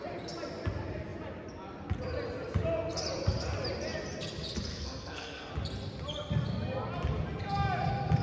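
Basketball bouncing on a hardwood gym floor during play, with short high squeaks of sneakers and voices calling out, echoing in a large gym.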